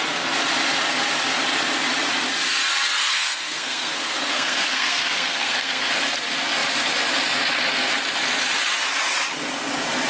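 Shotcrete spraying from a hose nozzle: a loud, steady hiss of compressed air and concrete, with an engine running underneath, likely the pump or compressor. The hiss shifts in strength a few times as the spray is worked across the mesh.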